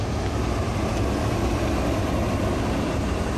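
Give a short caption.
Steady low rumble with a faint hiss over it, unchanging, with no distinct knocks, clicks or pitched engine note.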